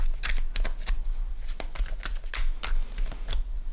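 Tarot cards being handled and shuffled by hand: a quick, irregular run of crisp card clicks and taps, about three or four a second.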